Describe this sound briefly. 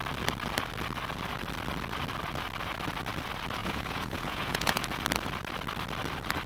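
Road and wind noise inside a car driving along a highway, with wind rushing past the open side window.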